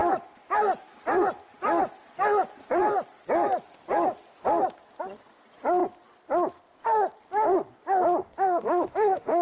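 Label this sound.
dog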